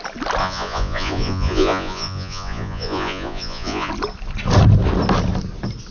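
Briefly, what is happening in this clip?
Kayak paddling on a shallow river: paddle splashes and drips, with irregular light knocks against the plastic hull.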